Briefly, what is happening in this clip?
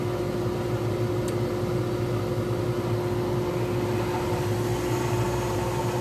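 Small pen-turning lathe running with a steady motor hum. It cuts in abruptly after a brief silence.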